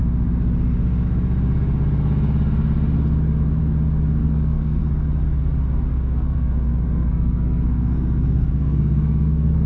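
A car being driven along a road: the engine and tyres make a steady low drone.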